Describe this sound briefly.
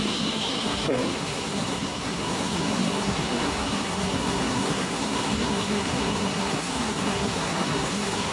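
Milking-shed machinery running with a steady drone while the milking plant is washed.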